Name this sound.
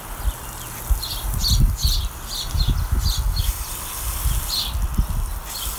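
birds, garden hose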